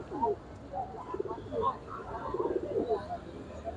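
Caged domestic pigeons cooing: several low, throaty coos, with people talking in the background.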